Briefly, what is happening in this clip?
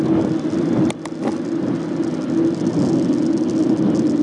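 Bicycle rolling along a paved road: a steady hum of tyres and wind on the microphone.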